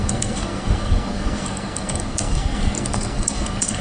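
Computer keyboard keystrokes: a tar command being typed, heard as a series of irregular light clicks.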